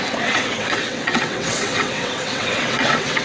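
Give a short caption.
Light, irregular clicks and ticks of a long screwdriver turning a screw set deep in the back of a Singer 2517C sewing machine's housing.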